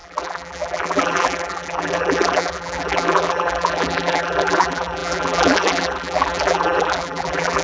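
Legs in waders wading through shallow floodwater, a swishing and splashing that swells with each stride, roughly once a second.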